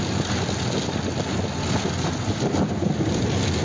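Steady low rumble of a car's engine and tyres heard from inside the cabin while driving, with wind noise over it.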